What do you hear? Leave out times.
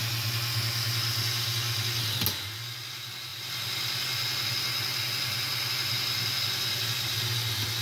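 LEGO Power Functions XL motor driving the plastic gear train of a modified Technic 42055 bucket wheel excavator gearbox: a steady whirr with a low hum.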